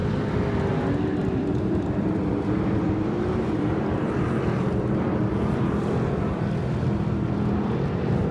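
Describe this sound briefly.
Several hobby stock race cars' engines running loudly together, their pitch wavering up and down as they circle the track.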